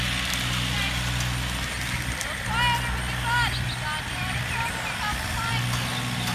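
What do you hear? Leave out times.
A steady low engine drone runs throughout, with short high chirps scattered over it.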